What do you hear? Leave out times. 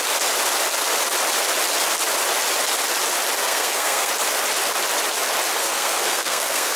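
Mild rain falling steadily on a roof and the ground, a dense, even patter of drops.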